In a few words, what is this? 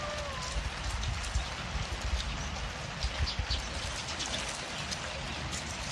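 cat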